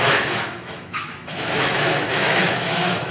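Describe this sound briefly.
Cordless power driver running in several short bursts, driving screws into steel studs and track.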